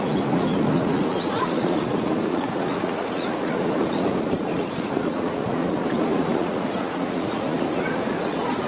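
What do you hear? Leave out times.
Steady rush of moving water.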